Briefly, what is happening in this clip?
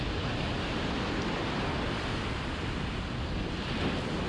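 Heavy surf breaking and washing on the shore, with strong wind buffeting the microphone in a loud, steady rumble.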